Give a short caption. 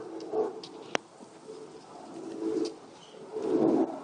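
Low cooing calls of doves, repeated in short phrases over and over.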